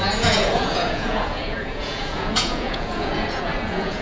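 Chatter of many diners in a restaurant dining room, with a single sharp clink about two and a half seconds in.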